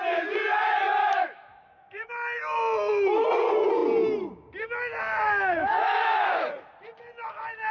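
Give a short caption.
A group of men chanting together in a victory celebration.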